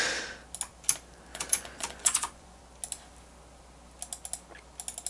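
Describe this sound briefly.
Computer keyboard keystrokes and clicks in short irregular clusters, the sound of hotkeys being pressed while working in 3D modelling software.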